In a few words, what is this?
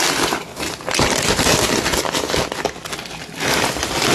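plastic bag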